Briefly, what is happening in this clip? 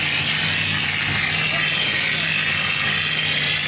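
Compressed-air plastering hopper gun spraying cement mortar onto a wall, a loud steady hiss of air and mortar with a steady low hum underneath.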